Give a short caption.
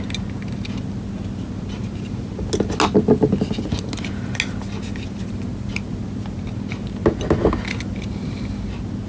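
Small plastic clicks and snaps as a Fiat 500 flip-key fob's plastic shell is handled and prised apart with a screwdriver.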